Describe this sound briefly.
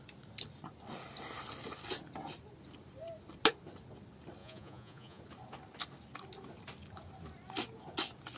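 A person chewing a mouthful of rice and meat eaten by hand, with wet lip smacks and short sharp clicks.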